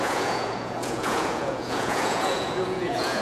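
Squash ball hits, dull thuds off rackets and the court walls, echoing in the indoor hall with people talking in the background.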